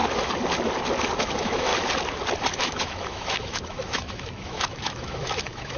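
Shallow river water splashed and churned by hand: a steady sloshing wash broken by many small, sharp splashes at irregular times.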